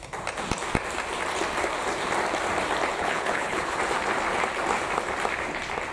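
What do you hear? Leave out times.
Audience applauding.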